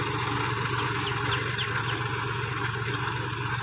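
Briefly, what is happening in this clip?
Tractor engine running steadily while it pulls a potato digger through the ground, with the digger's noise as it lifts soil and potatoes.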